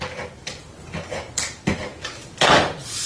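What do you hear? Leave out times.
Cardstock being handled and laid on the work surface: small rustles and light taps.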